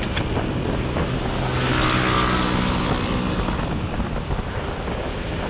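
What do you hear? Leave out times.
Heavy wind buffeting the microphone during a ride.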